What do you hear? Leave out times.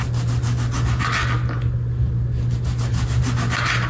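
A kitchen knife sawing through a tomato on a plastic cutting board: quick, fine rasping strokes.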